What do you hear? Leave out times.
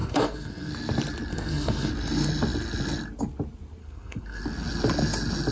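1970s Casdon toy washing machine on its main wash: its small electric motor turns the drum with a thin steady whine, while soapy water sloshes and small parts click and knock.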